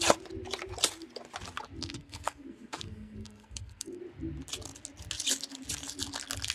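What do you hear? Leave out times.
Clear plastic shrink wrap crinkling and tearing as it is stripped off a sealed trading card box, and the cardboard box being opened.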